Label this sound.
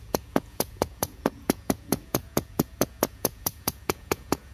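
knife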